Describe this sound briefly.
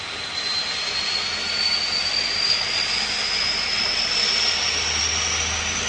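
Kvaerner Fjellstrand Flying Cat 40 catamaran ferry's engines and waterjets powering up to leave the pier.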